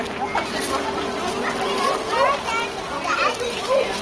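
Several children's voices chattering and calling over one another, no single voice clear.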